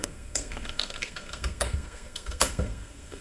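Computer keyboard keystrokes: a few faint, scattered key clicks, about a second apart, as a number is typed in and entered to run a program.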